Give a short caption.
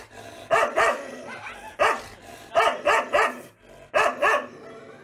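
Rajapalayam dog barking over and over, short sharp barks mostly in twos and threes.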